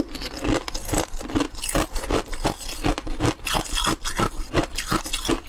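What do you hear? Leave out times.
Thin, hollow sheets of clear ice from an ice-cube tray crackling and crunching as they are handled and pressed, a dense, continuous run of sharp cracks.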